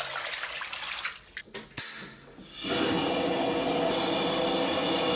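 Water poured from a bowl splashes into a wok of pork belly and ribs. About one and a half seconds in comes a single sharp click, then a gas wok burner runs steadily until the sound cuts off abruptly near the end.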